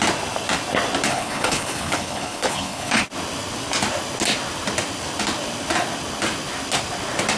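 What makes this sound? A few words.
juggling balls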